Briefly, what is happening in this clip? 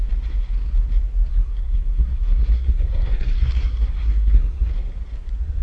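Off-road vehicle driving on sand, heard through a hood-mounted camera with heavy wind rumble on the microphone.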